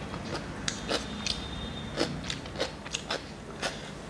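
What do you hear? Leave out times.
A person eating by hand close to the microphone.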